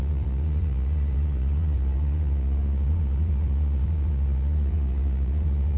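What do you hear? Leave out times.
Scania truck's diesel engine heard from inside the cab: a steady low drone as it pulls the rig up a snow-covered hill.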